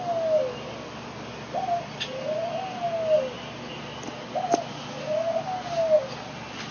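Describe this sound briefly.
A dove cooing.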